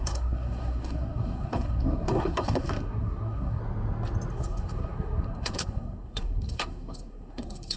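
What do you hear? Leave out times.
Renault Kangoo's engine and road noise heard from inside the cabin while driving slowly, with frequent light rattling clicks.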